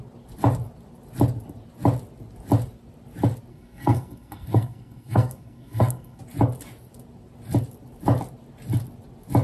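Kitchen knife slicing through satsuma-age (fried fish cake) and knocking on a wooden cutting board in steady strokes, about three every two seconds, which stop shortly before the end.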